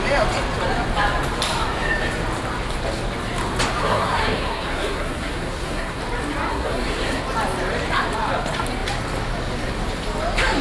基隆火車站, Keelung City - Walking in the station
Go outside the station